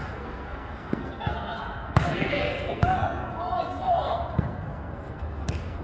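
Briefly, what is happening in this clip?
A jokgu rally: the ball thuds off players' feet and bounces on the artificial turf now and then. Players shout and call to each other throughout.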